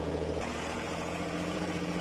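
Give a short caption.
Fendt Favorit 614 LSA tractor's six-cylinder diesel engine running steadily under load while it grades a sand road.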